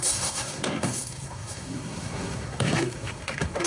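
Rocks clattering and knocking inside a plastic five-gallon bucket as it is lifted and set down on a pickup truck bed: a few sharp knocks, the loudest near three seconds in, over a low steady rumble.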